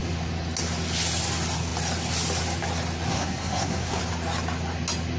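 Wooden spatula stirring and scraping thick masala paste as it bubbles in a metal kadai, over a steady low hum. Two sharp knocks, about half a second in and near the end.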